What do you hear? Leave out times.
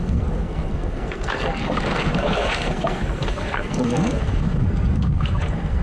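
Wind buffeting the microphone and choppy sea water lapping and slapping against a kayak hull: a steady low rumble with scattered small splashes and clicks.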